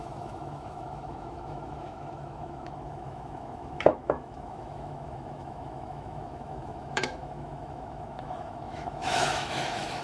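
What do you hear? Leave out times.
Kitchen sounds over a stainless steel pot of simmering clementine juice and sugar.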